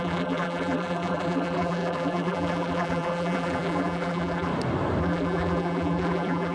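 Steady wash of small waves breaking on a shallow, flat sandy beach.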